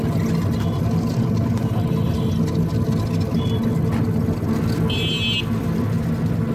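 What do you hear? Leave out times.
A group of voices chanting together without a break, heard from inside a moving electric rickshaw, with street traffic noise around them.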